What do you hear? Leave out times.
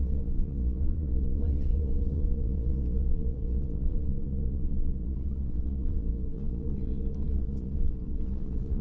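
Cabin noise of an Airbus A330-900neo rolling along the runway just after touchdown, spoilers up: a loud, steady rumble from the wheels and airframe.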